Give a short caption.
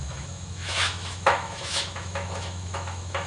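Scattered clicks, knocks and short scrapes of a steel weld table top and its brackets being handled and fitted onto a folding tubular steel work stand, over a steady low hum.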